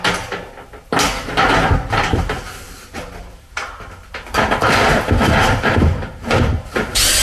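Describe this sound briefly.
Cordless drill driving a screw into a corrugated sheet-metal shower wall panel.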